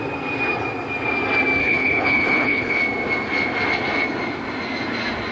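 A-10 Thunderbolt II's twin turbofan engines whining in flight, the high whine sliding slowly down in pitch over a steady jet rush.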